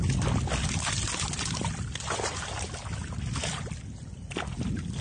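Irregular splashing and sloshing in shallow water, with many short splashes close together.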